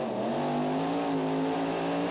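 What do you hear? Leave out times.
Supercharged engine of a two-wheel-drive pulling truck running hard at full throttle under the load of a pulling sled.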